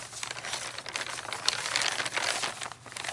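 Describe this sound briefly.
Crinkling and rustling of a dark chocolate bar's wrapper being handled, in irregular bursts with short pauses.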